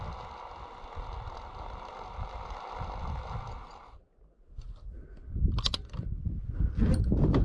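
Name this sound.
fishing reel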